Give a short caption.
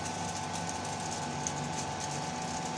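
Flake ice machine running: a steady mechanical hum with a constant whining tone.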